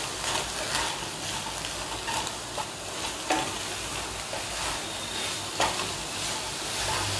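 Wooden spatula stirring chopped okra and onion frying in oil in a kadai, scraping through the vegetables with a few light knocks against the pan, over a soft steady sizzle.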